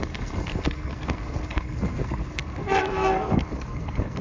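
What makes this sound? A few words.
train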